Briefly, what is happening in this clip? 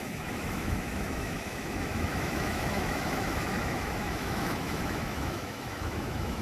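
Sea surf breaking and washing in foam over rocks: a steady rushing wash, with wind buffeting the microphone as a gusty low rumble.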